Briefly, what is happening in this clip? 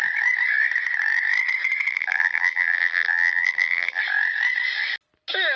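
Green water frogs croaking in a continuous, rippling chorus.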